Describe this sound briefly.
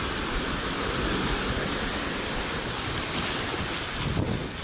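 Sea surf washing onto a sandy beach in a steady roar of breaking waves, with wind rumbling on the microphone.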